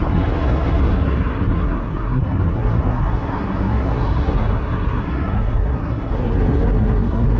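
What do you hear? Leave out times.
Road traffic: cars passing one after another along a street, the noise swelling and fading as each goes by.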